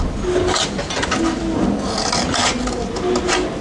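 Scissors cutting through card: a few sharp snips about a second apart, with the card rustling and rubbing as it is handled between cuts. The cuts take triangles out of the corners of a scored box base.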